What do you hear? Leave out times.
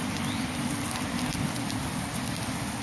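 A small fire lit as the ignition for an acetylene-oxygen plastic-bag bomb, burning with scattered crackles and pops over a steady background hiss.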